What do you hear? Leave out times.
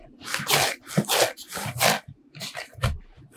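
Bread dough kneaded by hand in a wooden bowl: a busy run of irregular short crackles and clicks as the sticky dough is pressed, pulled and turned.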